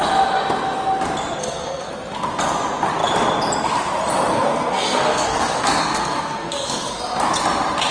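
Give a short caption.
Wall handball rally: a small rubber ball slapping repeatedly off players' hands, the wall and the floor, with short squeaks from sneakers on the court.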